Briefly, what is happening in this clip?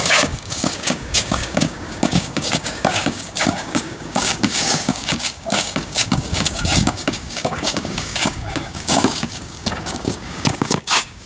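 Tennis rally: balls struck by rackets and bouncing on the court, among quick footsteps, making a busy string of sharp knocks.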